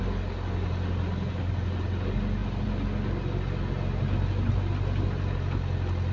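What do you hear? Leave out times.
Hydraulic excavator's diesel engine running steadily, heard from inside the operator's cab while the boom and bucket dig, its note shifting a little at times.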